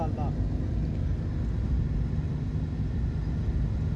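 Steady low rumble of road and engine noise heard inside a car travelling at highway speed.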